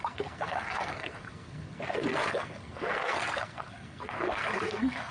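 Shallow muddy water splashing and sloshing in several bursts as people wade through it and grope along the bottom with their hands for fish.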